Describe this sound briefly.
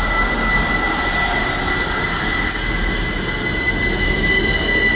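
GWR electric multiple unit moving along the platform, with steady high electrical tones over a low rumble.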